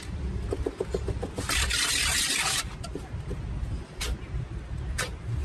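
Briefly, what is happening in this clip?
Trowel and hands scraping and spreading cement mix over a lattice tile mould, in several scraping strokes with scattered clicks and taps.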